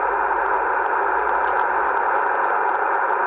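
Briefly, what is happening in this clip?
Steady band-limited hiss of HF static from a Yaesu FTDX-1200 transceiver's speaker. It is receiving single-sideband on the 20-metre band, 14.270 MHz, between transmissions.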